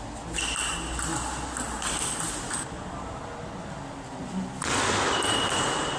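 Table tennis ball clicking sharply off bats and the table in a rally, about seven hits in the first three seconds. About five seconds in, a sudden louder burst of noise starts and fades over the next second or so.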